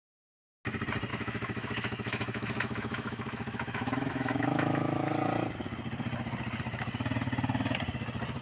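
A motorcycle engine running close by, steady with a fast regular pulse, louder for a couple of seconds around the middle. It starts about half a second in, after a brief cut to silence.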